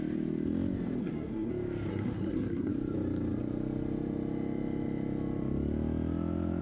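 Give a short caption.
Yamaha Grizzly ATV engine revving up and down repeatedly as it is ridden.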